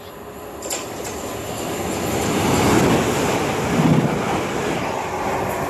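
LNER A4 Pacific steam locomotive 60009 Union of South Africa with its train, running through the station at speed without stopping; the rumble of the engine and wheels on the rails builds to its loudest about three to four seconds in, then eases slightly.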